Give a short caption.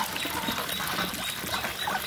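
Muscovy ducks feeding together at a trough: a steady clatter of many short clicks and wet dabbling as their bills work through the feed.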